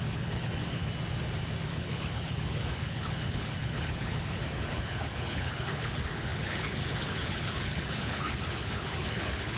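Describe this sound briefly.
CSX freight train with GE AC6000CW and AC4400CW diesel locomotives.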